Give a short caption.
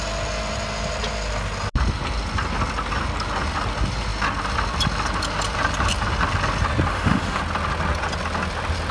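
Diesel engine of heavy earthmoving machinery running steadily.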